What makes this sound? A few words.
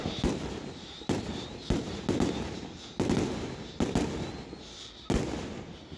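fireworks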